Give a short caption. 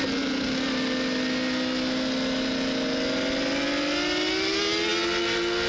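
Honda CBR600RR's inline-four engine at racing speed, heard onboard over wind rush.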